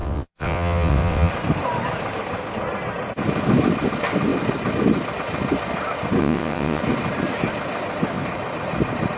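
Diesel engine of a Mercedes-Benz minibus running at low speed as it creeps in through a gateway.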